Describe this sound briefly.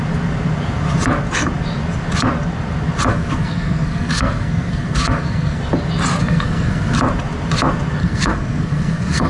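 Kitchen knife chopping carrot on a cutting board.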